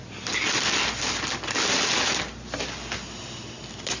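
Shopping bag rustling in two bursts as a knitted sweater is pulled out of it, followed by a single short click near the end.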